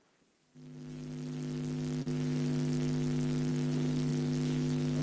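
Electrical mains hum: a steady buzz that swells in about half a second in, holds level, and cuts off suddenly near the end.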